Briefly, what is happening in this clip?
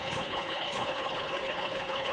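A steady mechanical hum runs throughout.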